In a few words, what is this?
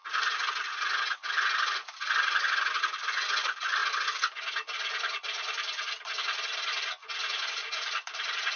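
handsaw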